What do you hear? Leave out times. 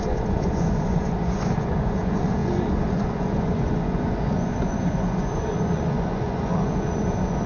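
Steady cabin drone from the Airbus A220-300's Pratt & Whitney PW1500G geared turbofans at low power while the jet taxis, with no spool-up for the takeoff run yet.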